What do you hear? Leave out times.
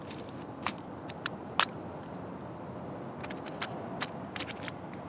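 Scattered light, sharp clicks and taps.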